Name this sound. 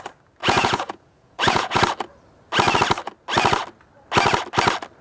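airsoft rifle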